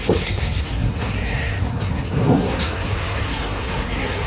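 Tap water running steadily into a steel kitchen sink, with a few light clicks and the rubbing of brass puja items being scrubbed by hand with cleaning powder.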